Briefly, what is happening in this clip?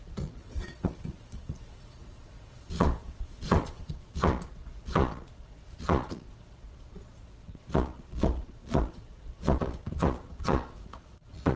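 Kitchen knife slicing a boiled bamboo shoot on a plastic cutting board.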